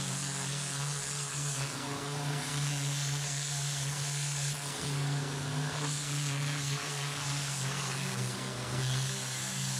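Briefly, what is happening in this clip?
HiKOKI FAW110 electric pressure washer running with a steady motor hum, its turbo-nozzle jet hissing as it blasts a urethane-coated work glove on a stainless steel sink top. The hiss swells and drops several times as the spray sweeps over the glove.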